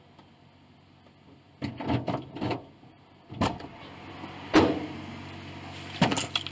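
A run of knocks, bumps and rattles inside a car, over a faint steady hum: a cluster of sharp knocks about two seconds in, one loud thump near the middle, and another flurry of knocks near the end.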